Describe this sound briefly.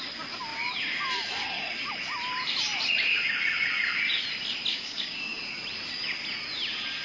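Several birds chirping and calling in short, repeated phrases, over a steady high-pitched whine.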